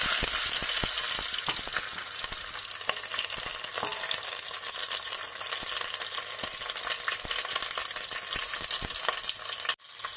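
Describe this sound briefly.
Stuffed bell peppers searing in hot melted pork lard in a stainless steel pot: a dense, steady sizzle, with many small crackles and light knocks as they are turned.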